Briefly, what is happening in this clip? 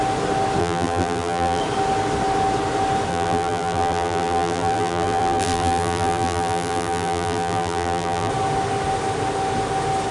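Laboratory textile test equipment running: a steady machine hum with a constant mid-pitched whine over a rushing air noise.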